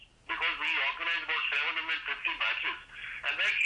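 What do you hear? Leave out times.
Speech only: a voice talking over a telephone line, thin and narrow-band, with a few short pauses.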